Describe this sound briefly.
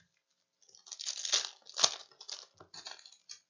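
Foil basketball-card packs being torn open one after another.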